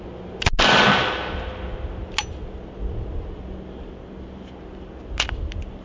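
A single 9mm shot from a Glock 19X pistol about half a second in, with a long echoing tail. Later come a lone click and then a quick group of metallic clacks as the slide is worked by hand to clear a jam, a stoppage put down to a poor grip.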